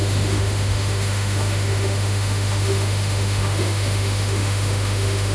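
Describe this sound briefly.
Aquarium filter pump running, a steady low hum under a constant wash of moving water.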